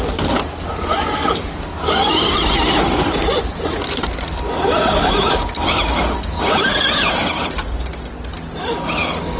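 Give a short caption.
Radio-controlled rock crawler driving: its small electric motor and gearbox whine in stop-and-go bursts as the pitch wavers with the throttle, with scattered clicks and knocks.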